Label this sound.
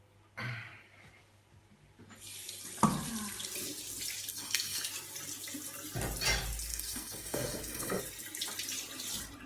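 water tap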